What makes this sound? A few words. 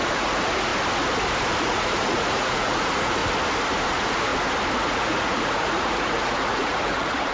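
waterfall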